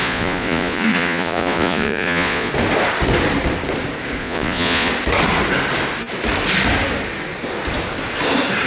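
Full-contact karate sparring: irregular thuds of punches and kicks landing on the opponent's body and gi, with feet on the tatami and short shouts. The sharpest blow comes about half a second in.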